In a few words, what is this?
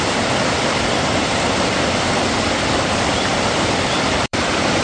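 stream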